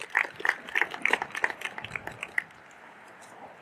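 A small crowd clapping in a scattered round of applause that dies away about two and a half seconds in, leaving faint steady background noise.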